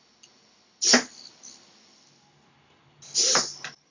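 Hobby servos of a six-legged robot whirring in short bursts as the legs move, once about a second in and again, longer, near the end, with a faint high steady whine from the servos holding position between moves.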